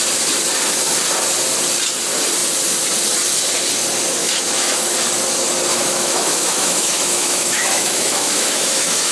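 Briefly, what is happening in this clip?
Uniloy blow molding machine running: a loud, steady hiss of machinery and air with a faint hum underneath and occasional sharp clacks.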